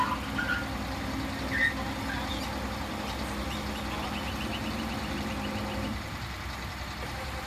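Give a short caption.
Truck-mounted hydraulic tree spade's engine running steadily.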